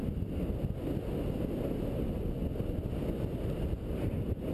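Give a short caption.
Wind buffeting a skier's action-camera microphone while skiing downhill.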